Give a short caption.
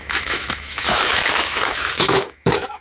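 Plastic mailer bags crinkling and rustling as they are handled and pulled open.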